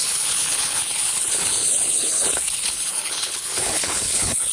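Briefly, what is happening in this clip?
High-pressure waterjet stream hissing steadily as it cuts into a rugged smartphone.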